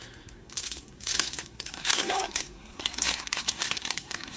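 Clear plastic sleeve crinkling as it is opened and sticker sheets are slid out, in irregular bursts that are busiest from about one and a half to three and a half seconds in.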